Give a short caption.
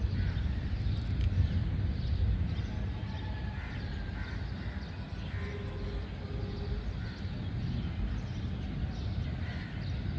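Birds calling now and then, in short scattered calls, over a steady low rumble.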